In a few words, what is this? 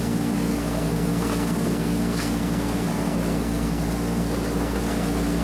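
outboard motor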